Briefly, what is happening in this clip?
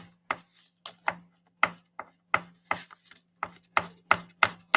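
Crayon strokes on a paper plate against a tabletop, coloring in stripes.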